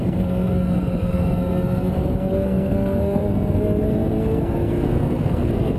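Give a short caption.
Juno SSE race car's Honda Type R four-cylinder engine at racing speed, heard from the open cockpit under a dense rush of wind and road noise.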